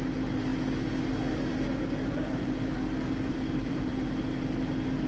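Steady machine hum with a constant low tone and an even hiss underneath.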